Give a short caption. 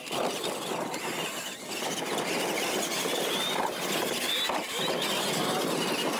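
Two radio-controlled monster trucks racing on a dirt track: motor and gear whine rising in pitch as they accelerate, over a steady rush from the tires and drivetrains.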